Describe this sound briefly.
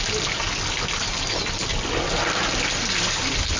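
Birds chirping in the bush over faint trickling and splashing water from an elephant's trunk in a shallow waterhole.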